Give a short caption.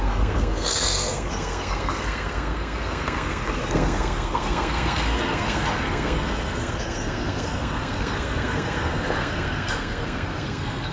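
Outdoor ambience.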